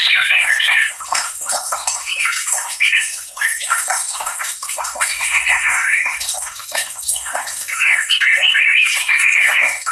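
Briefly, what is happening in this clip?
Yellow-vented bulbul (trucukan) singing a fast, bubbling chatter of short notes strung tightly together.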